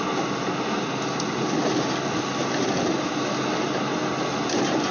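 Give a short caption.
Tracked hydraulic excavator (JCB JS200 LC) running steadily as its log grapple loads eucalyptus logs onto a truck trailer.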